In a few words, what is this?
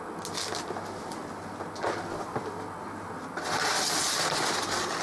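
packing paper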